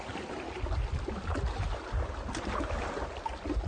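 Wind buffeting the microphone as a low rumble that picks up about half a second in, over small waves lapping on a rocky shore.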